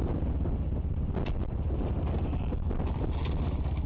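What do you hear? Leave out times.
Suzuki QuadSport Z400 ATV's single-cylinder engine revving hard on a steep dirt hill climb, its pitch rising and falling.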